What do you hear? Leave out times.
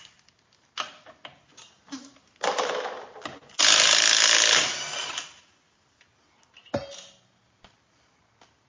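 Impact wrench hammering the lug nuts off a truck's front wheel.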